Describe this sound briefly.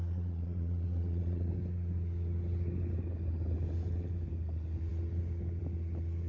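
Motorboat engine running steadily at a constant speed, a loud low hum.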